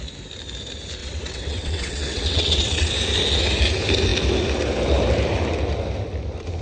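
Small live-steam 16mm-scale garden railway locomotive running with its coaches, getting louder as it approaches and passes close by, with wind rumble on the microphone.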